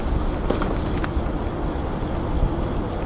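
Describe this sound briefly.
Wind rumbling on the microphone and steady tyre noise from an e-bike riding along a paved path.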